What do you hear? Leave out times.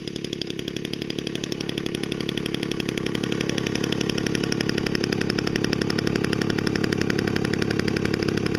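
Engine of a Top Flite P-40 Warhawk radio-control model plane idling as the plane taxis, a steady rapid pulsing that grows louder as it comes closer.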